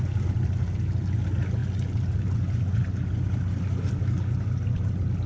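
Boat motor running steadily at low speed, a continuous low hum.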